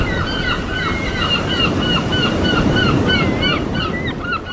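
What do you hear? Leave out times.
A flock of birds calling constantly, many overlapping short calls that bend up and down in pitch, over a steady low rushing noise.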